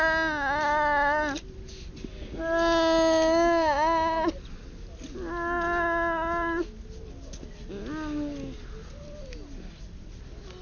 Unnamed Road, Louth, UK - grey seals soundscape ...
grey seal soundscape ... parabolic ... grey seal pup call ... have repeated the track to get over the one minute length ...